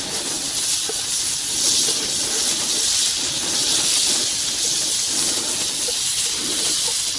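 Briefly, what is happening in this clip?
Salo (cured pork fat) sizzling steadily in a frying pan on a gas camping stove, with scattered small crackles.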